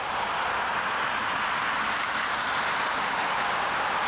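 Distant jet engines of an Airbus A330-343X running at takeoff power during its takeoff roll, heard as a steady, even rushing noise.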